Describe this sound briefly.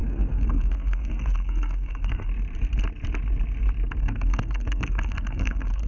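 Mountain bike ridden fast along a dirt singletrack, heard through a camera mounted on the bike: a constant, muffled low wind rumble with frequent rattles and knocks as the bike and mount bounce over the trail.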